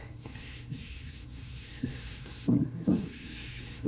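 A gloved hand rubbing polyurethane over a sanded wooden board, a steady hissing rub. Two short sharp knocks come a little under a second apart near the end.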